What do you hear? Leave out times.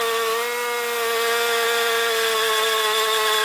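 Wood-Mizer LT10 portable bandsaw mill sawing through a maple log: a steady whine with slight dips in pitch as the blade takes load.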